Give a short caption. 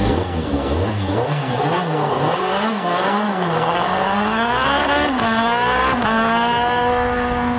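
Martini Formula 2 single-seater race car's engine heard onboard, over wind and road noise.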